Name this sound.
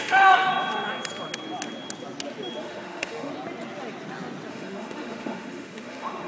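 fencing foils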